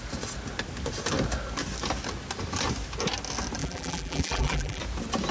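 Plastic ignition-lock housing on a Mercedes ML320 steering column clicking and rattling as it is worked loose by hand, with a louder cluster of clicks about three-quarters of the way in.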